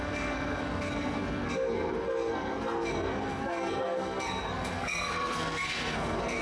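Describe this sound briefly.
Amtrak San Joaquins passenger train arriving at a station platform.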